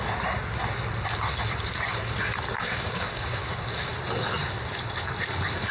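Dogs at play: a cluster of short, sharp sounds between about one and two and a half seconds in, over a steady low rumble.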